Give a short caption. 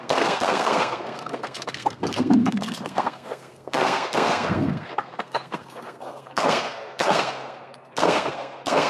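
CZ Shadow 2 9mm competition pistol fired in fast strings of shots, mostly pairs in quick succession, with short pauses between strings as the shooter moves and changes targets.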